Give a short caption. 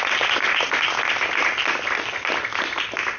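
Audience applauding.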